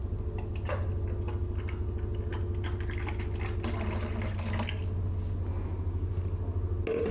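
Thick banana milkshake poured in a thin stream from a blender jar into a glass, filling it, over a steady low hum. A knock near the end.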